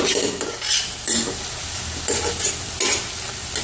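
Spatula scraping and knocking against a stainless steel frying pan while stirring softened onions and tomatoes in oil, with a faint sizzle of frying underneath. About seven irregular scrapes, the loudest right at the start.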